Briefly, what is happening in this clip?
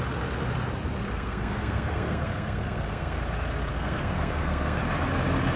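Diesel engines of heavy earthmoving machinery running with a steady low rumble.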